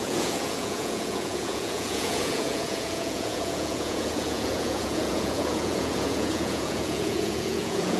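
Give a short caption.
Multicrop thresher running steadily while threshing paddy, a dense, even mechanical rushing noise.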